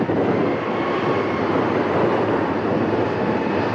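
British Airways Boeing 787 Dreamliner's Rolls-Royce Trent 1000 jet engines running at taxi thrust as the airliner rolls slowly past: a loud, steady jet noise with a faint high whine over it.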